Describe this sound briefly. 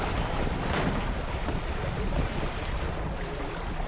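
Wind buffeting the microphone over the rush of water along a sailboat's hull under way.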